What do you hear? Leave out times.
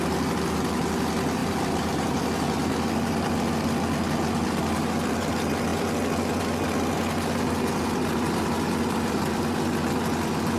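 Pro Modified drag car's engine idling steadily during its warm-up, heard from inside the cockpit.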